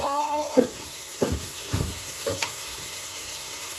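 Chicken pieces with tomato and onion sizzling as they sauté in a nonstick pot, with a few sharp knocks against the pot in the first half.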